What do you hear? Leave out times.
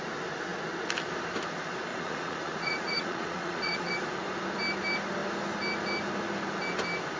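Inside the cab of a MAN TGS 40.480 truck under way, its engine running steadily with road noise, after a new clutch kit.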